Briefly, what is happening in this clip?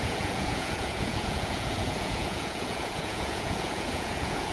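Waterfall rushing over rocks: a loud, steady roar of falling water.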